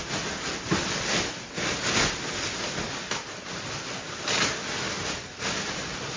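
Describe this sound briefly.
A clear plastic bag crinkling and rustling as crushed cardboard boxes and packaging are picked up and stuffed into it.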